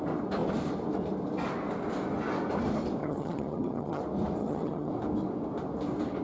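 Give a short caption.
Sakamoto Cable funicular car setting off downhill.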